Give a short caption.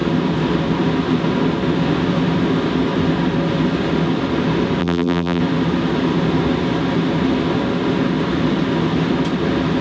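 Steady, unchanging mechanical hum of an empty shelter kennel room, with no barking or other animal sounds.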